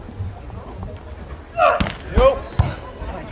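A beach volleyball struck twice by hand, two sharp slaps less than a second apart, the serve and then the receiving pass, with short shouts from the players around the first hit and a dull thud in between. The first half is quiet.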